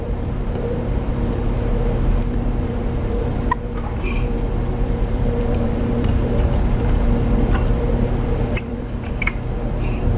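Computer mouse and keyboard clicks, a handful of short sharp clicks scattered through, over a steady low electrical hum and hiss.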